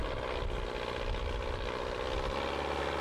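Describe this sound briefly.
IFA truck's diesel engine labouring under load in a deep ditch, its revs rising and falling again and again.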